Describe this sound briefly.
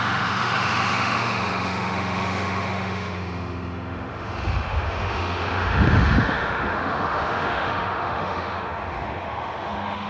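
Powered paraglider's engine and propeller running hard.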